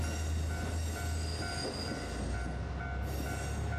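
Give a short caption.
A Japanese level-crossing bell rings steadily while a KiHa 200 diesel railcar comes through.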